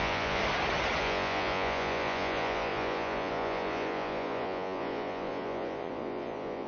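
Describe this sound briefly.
Steady rushing wind noise on the camera microphone while riding a mountain bike downhill, fading slowly away.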